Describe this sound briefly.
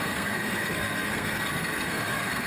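Onboard sound of a caged dirt champ kart's engine running steadily at low speed, with no hard revving, as it circulates in line under a yellow caution flag.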